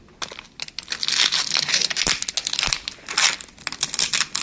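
Crinkly trading-card pack wrapper being torn open and handled. It is a rapid, irregular crackling and rustling that starts about half a second in.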